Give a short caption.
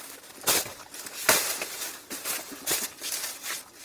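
A run of irregular crunching and crinkling noises: a dozen or so sharp crackles and rustles at uneven intervals.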